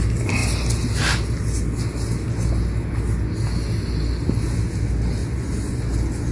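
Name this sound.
gauze dressing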